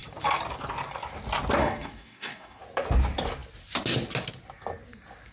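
Irregular clicks, taps and knocks of hands and a screwdriver working wires into a wall-mounted electrical switch box, the loudest about one and a half seconds in.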